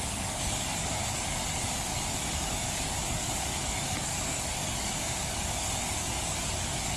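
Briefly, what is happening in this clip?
Steady, unchanging background noise: a low rumble with a hiss over it, the kind of sound distant machinery or traffic makes.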